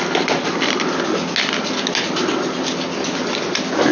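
Plastic case of a Cortex quartz clock movement being wiggled apart by hand, its snap-fit lid giving a few small, sharp plastic clicks: the loudest about one and a half seconds in and just after two seconds, another near the end.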